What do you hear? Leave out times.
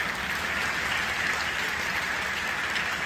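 Large concert audience applauding steadily.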